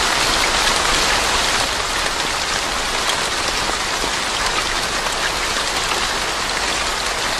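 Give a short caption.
Steady rain falling on a waterlogged road, drops splashing into standing water.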